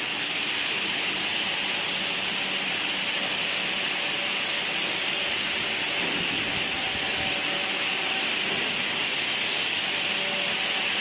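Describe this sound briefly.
Granule-making machine line running: a steady, loud machine noise with a strong hiss.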